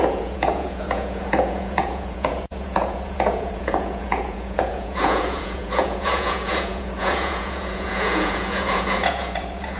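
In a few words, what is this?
percussion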